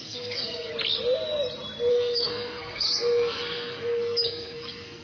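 Birds chirping and calling: short sharp chirps about once a second over a steady lower whistling note.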